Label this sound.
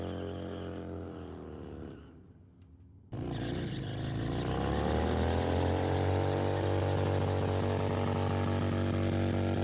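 motorcycle engine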